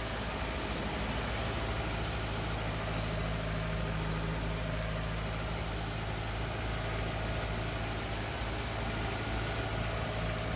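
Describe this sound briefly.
Farm tractor's diesel engine heard from inside the cab, running steadily while pulling a loaded manure spreader across a field.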